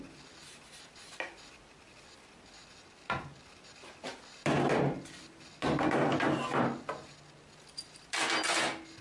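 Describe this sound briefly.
Hand-handling sounds of a plastic sanding block, small metal brackets and an extension pole being picked up, set down and fitted together on a saw table: scattered knocks and clatters with a few short scraping stretches.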